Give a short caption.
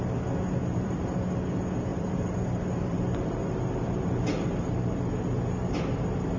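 A tugboat's engines and machinery running with a steady low drone, heard out on the deck.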